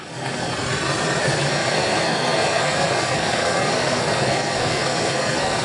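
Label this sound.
gas torch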